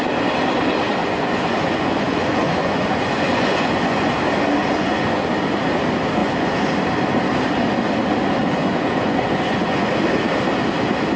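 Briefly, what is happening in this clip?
Shin-Keisei 200 series nose-suspended-motor electric train running along the line, heard from on board: a steady rumble of motors and wheels on the rails.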